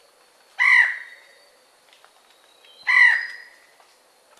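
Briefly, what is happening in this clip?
Peacock calling.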